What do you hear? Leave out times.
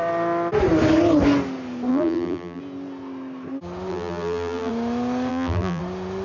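Porsche 992 GT3's naturally aspirated 4.0-litre flat-six accelerating hard through the gears. Its pitch climbs steadily and drops sharply at each upshift.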